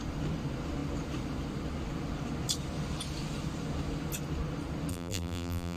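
Someone eating at a table: a handful of short, sharp clicks and smacks of mouth and utensils from near the middle onward, over a steady low background hum.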